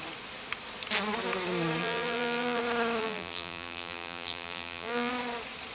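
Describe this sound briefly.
Honeybee buzzing close past the microphone, its pitch wavering as it flies by.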